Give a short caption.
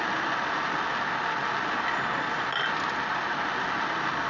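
Two gas hand torches hissing steadily as they heat brass rifle cases on a rotating annealer plate.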